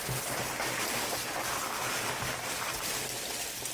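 Soft rustling and crinkling of packing material as hands dig through a cardboard box, with a few faint clicks, over a steady low hum.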